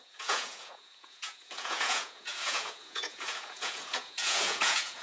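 Metal hand tools scraping and scooping freshly mixed concrete as it is poured by hand, in a run of short scrapes and clatters.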